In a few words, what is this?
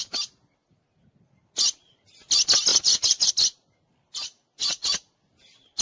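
lory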